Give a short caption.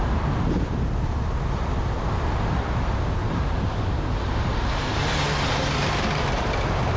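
Wind buffeting the microphone over the steady low rumble of a car driving along a paved road.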